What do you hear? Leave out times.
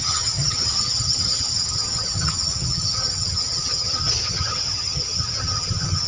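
Steady, high-pitched chorus of insects. Short bursts of low rumble on the microphone come and go several times.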